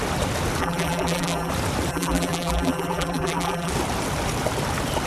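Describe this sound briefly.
Waterfall: a steady, even rush of falling water with no breaks.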